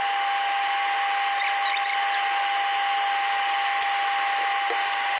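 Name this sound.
frying pan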